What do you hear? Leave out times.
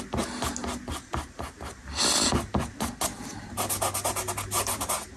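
Nupastel hard pastel sticks scratching on pastel paper in short, quick strokes.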